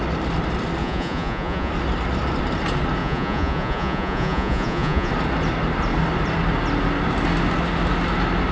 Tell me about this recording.
S-Bahn-Haltestelle Steinstraße, Einige Vögel, ein paar Weichen werden gestellt, ein Güterzug startet auf dem westlichen Gleis, ein Personenzug passiert die Haltestelle. Train station Steinstraße, Some birds, some switch stands were done, a freight train starts on the western Railway, a passenger train passing through the station.